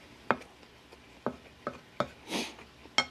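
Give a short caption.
Wooden spoon knocking and scraping against a ceramic plate as fried rice is scooped up: a scattering of sharp clicks with a few short scraping sounds.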